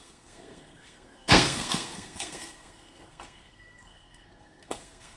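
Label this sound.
falling branches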